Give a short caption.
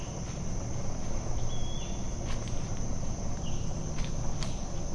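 Insects droning in a steady high-pitched chorus.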